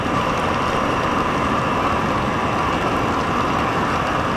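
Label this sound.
camping stove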